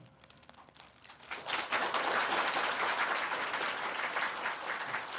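Audience applauding: a few scattered claps at first, swelling into full, dense applause about one and a half seconds in and carrying on steadily.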